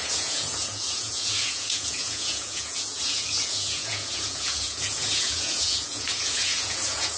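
Water running steadily from a handheld bathtub shower head, spraying over a wet small dog's coat and splashing into the tub.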